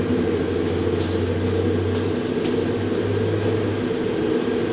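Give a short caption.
A steady mechanical hum.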